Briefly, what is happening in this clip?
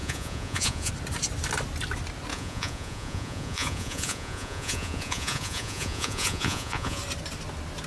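Sanding stick rubbed quickly back and forth on a plastic model-kit part, smoothing away leftover sprue attachment points, in two bursts of rapid strokes.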